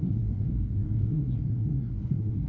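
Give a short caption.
Airliner cabin noise in flight: the steady low rumble of the engines and rushing air, with a faint steady high whine above it.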